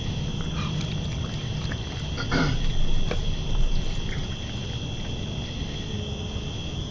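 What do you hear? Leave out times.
Steady high-pitched night-time chorus of crickets.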